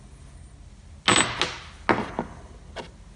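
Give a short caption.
Sharp metallic clinks and clatter as a steel bearing insert, with a thin shim behind it, is handled and pressed into a Shibaura S753 diesel's main bearing cap.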